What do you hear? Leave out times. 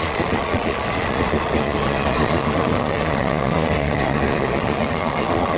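Passenger train behind an Indian Railways WAG-7 electric locomotive running through a station at speed without stopping: a dense rumble with wheels clattering rapidly over rail joints.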